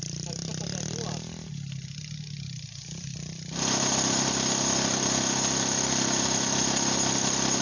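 Small engine of a rice threshing machine running. About four seconds in, the sound jumps to a much louder steady din, with a hiss over the engine hum: the thresher working at full speed.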